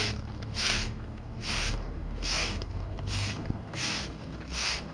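Short straw hand broom sweeping a dusty concrete slab: even, regular swishes, a little more than one a second, about seven in all.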